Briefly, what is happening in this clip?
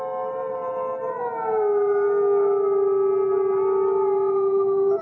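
A chorus of many gray wolves howling together: long overlapping howls at different pitches, some sliding up and down.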